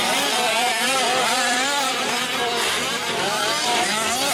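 Small two-stroke gasoline engines of 1/5-scale RC race trucks, more than one at a time, revving up and down without pause as the trucks race.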